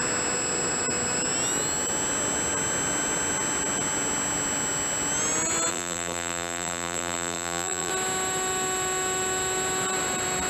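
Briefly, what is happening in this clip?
RC model airplane's motor and propeller running with a steady whine, heard from the plane's onboard camera over a rush of wind.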